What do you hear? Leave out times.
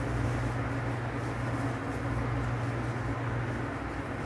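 A steady low hum with an even rushing noise, as from a small motor running without a break.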